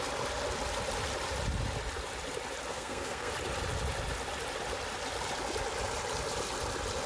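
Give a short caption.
Small shallow stream running fast over a low cascade: a steady rush and splash of water.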